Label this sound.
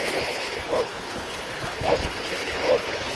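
wind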